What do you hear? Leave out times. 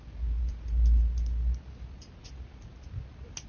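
Small magnetic balls clicking as they snap one by one onto a sheet of magnetic balls: faint, sharp, irregular clicks, a few louder than the rest.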